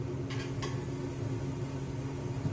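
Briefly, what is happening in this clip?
A steady low electrical hum.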